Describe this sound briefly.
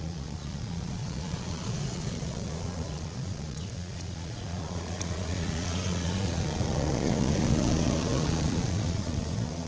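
Road traffic.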